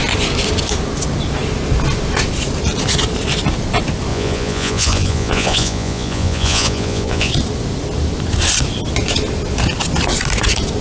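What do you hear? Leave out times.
Magic: The Gathering trading cards handled and flipped through by hand: scattered short, crisp slides and flicks of card stock against card stock.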